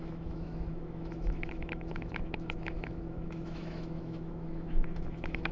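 Light clicks and scrapes of a metal spoon scooping soft cinnamon-sugar butter filling in a glass bowl and a silicone spatula dabbing it onto dough, coming in two quick clusters, over a steady low hum.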